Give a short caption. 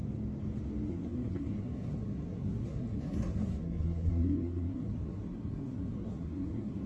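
MAZ-205 articulated city bus running between stops, heard from inside: a steady engine and drivetrain drone with a constant low hum.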